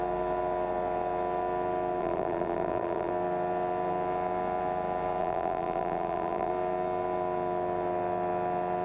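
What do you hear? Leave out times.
Homemade coaxial helicopter running steadily in a low hover, its drive giving a loud, steady whine made of several tones.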